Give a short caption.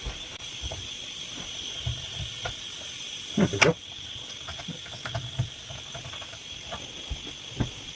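Compressed air hissing steadily out of a leaking fitting at the pressure switch and regulator of a 1.5 hp Eagle air compressor.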